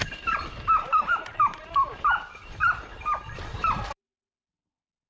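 Boar-hunting dog yelping over and over in short cries that drop in pitch, about two or three a second. The sound cuts off suddenly about four seconds in.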